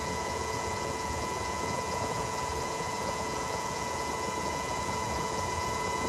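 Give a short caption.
Helicopter in flight, heard from inside the cabin: engine and rotor noise running steadily, with a high whine held on one pitch.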